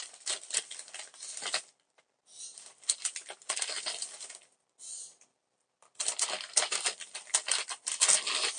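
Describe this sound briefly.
Paper takeaway bag rustling and crinkling in repeated bursts as its sealed top is pulled open and the bowls are lifted out.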